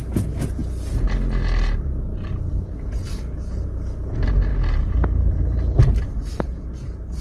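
A 1999 Audi A3 engine idling, with a few sharp clicks from the brakes as the brake pedal is pressed, the loudest about six seconds in. This is the clacking the owner hears on braking; it persists despite new brake pads and bled brakes.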